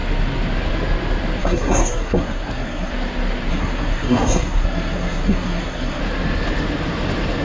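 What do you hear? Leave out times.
Jeep Wrangler JL driving slowly along a dirt and rock trail.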